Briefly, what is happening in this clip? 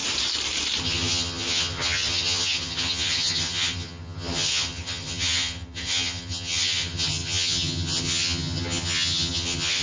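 A broom sweeping dry fallen mango leaves across concrete and dirt ground.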